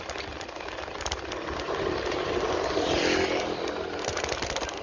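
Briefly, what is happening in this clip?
Wind buffeting the microphone and road rumble during a bicycle ride.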